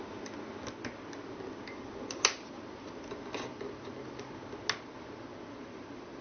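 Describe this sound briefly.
About a dozen sharp clicks and taps at irregular intervals as a plastic hook works rubber bands over the clear plastic pegs of a rubber-band loom.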